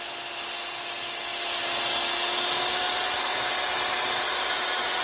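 Electric hand mixer running steadily, its beaters whisking raw eggs in a glass bowl to a froth. It gets a little louder about one and a half seconds in.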